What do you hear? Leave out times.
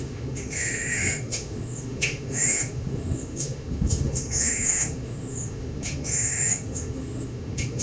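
Marmoset giving a scattered string of short, high-pitched chirps and squeaky calls.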